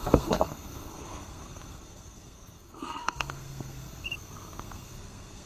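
Light clicks, knocks and scuffles of a small bass being handled and laid on a plastic fish-measuring board in a kayak. A few sharp clicks come near the start and a louder scuffle about halfway through.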